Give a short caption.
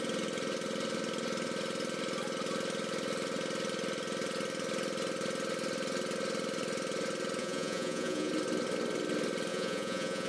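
Small engine running steadily at a constant speed.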